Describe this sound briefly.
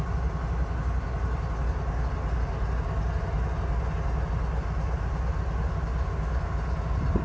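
Union Pacific diesel-electric locomotives idling with a steady low rumble.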